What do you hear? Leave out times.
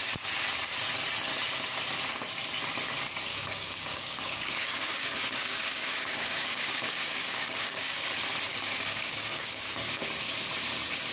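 Sun-dried split fish (daing) sizzling steadily in hot oil in a steel wok, with scattered sharp pops, while a spatula stirs and turns the fish in the pan.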